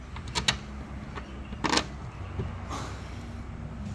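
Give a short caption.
Scattered light clicks and taps of hands working on an FDF FluidRower's clear plastic water tank and its fittings, irregularly spaced, over a steady low hum.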